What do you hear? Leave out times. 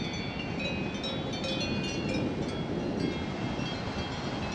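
A car driving along a country road: steady tyre and wind noise.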